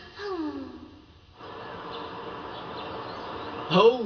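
A voiced sigh that falls in pitch, about half a second in, followed by a faint steady background.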